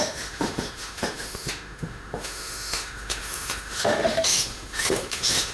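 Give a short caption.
Hobby servos of a homemade walking robot whirring in short, high-pitched bursts as its legs step, with the feet clicking and tapping on a tile floor.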